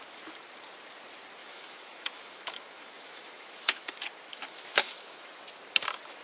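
A scattering of short, sharp wooden clicks and knocks, the loudest about three and a half, four and a half and five and a half seconds in: painted wooden swing slats being handled, knocked together and set down on the ground.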